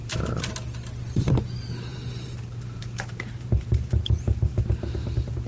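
Scattered light clicks and taps from a thin walnut plank being handled and worked against a wooden pre-bending form, with a quick run of them about three and a half seconds in. A steady low hum lies underneath.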